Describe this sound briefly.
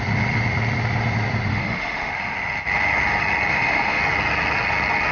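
Wood lathe running steadily while a turning wooden cylinder is hand-sanded, a constant machine hum with a steady high whine.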